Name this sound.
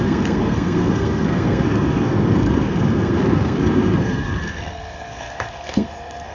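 rumble, campfire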